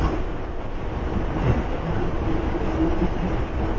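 Motorcycle on the move at speed: a steady engine tone under a heavy, continuous rumble of wind rushing over the helmet-mounted camera's microphone.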